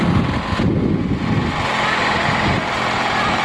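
Small garden tractor engine running steadily while it tows a rope-pulled wheeled cart. A rough rumbling noise fills the first two seconds, then the engine's even drone comes through clearly.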